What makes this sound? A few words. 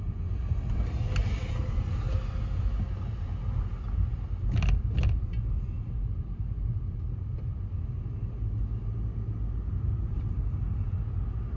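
car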